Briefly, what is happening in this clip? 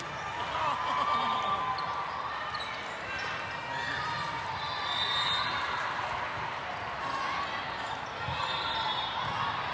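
Busy volleyball-tournament hall din: many voices echoing together, with scattered thuds of balls being hit.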